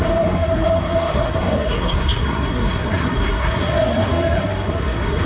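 Ride train rolling along the track: a steady, dense rumble of wheels on rail, with one continuous high steady tone running over it.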